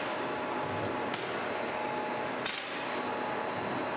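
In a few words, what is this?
laminating machine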